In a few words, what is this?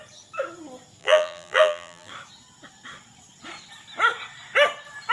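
dog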